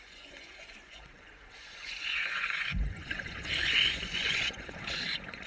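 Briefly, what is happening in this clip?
Scuba diver breathing through an open-circuit regulator.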